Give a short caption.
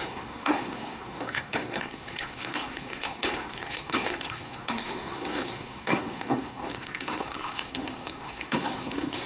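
A wooden spatula stirring cassava leaves through boiling coconut milk in an aluminium wok.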